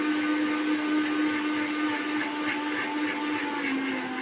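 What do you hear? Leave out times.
Philips 750-watt mixer grinder motor running, worked on its pulse button.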